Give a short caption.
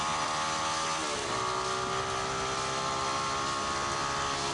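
2018 Motorstar Z200S motorcycle's single-cylinder engine running steadily under way.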